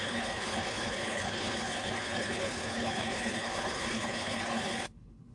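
Stand mixer motor running a pasta roller attachment as a sheet of fresh pasta dough passes through, with a steady whine. It cuts off suddenly about five seconds in.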